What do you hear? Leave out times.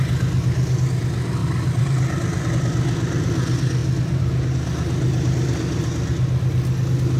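Motorcycle engine running with a steady low hum, heard from the moving bike over a constant rushing noise.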